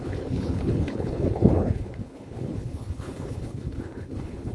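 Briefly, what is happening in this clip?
Wind buffeting the microphone over the low rumble of a car rolling on asphalt.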